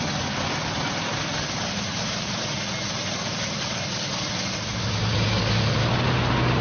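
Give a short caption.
Top Fuel dragster's supercharged nitromethane V8 running in the pits.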